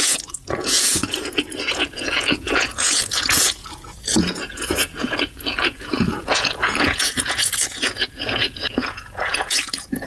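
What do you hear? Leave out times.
Close-miked slurping and chewing of Indomie goreng instant fried noodles, in irregular wet bursts, with occasional scrapes of utensils against the dish.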